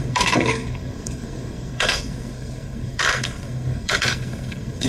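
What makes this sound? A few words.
glass bottles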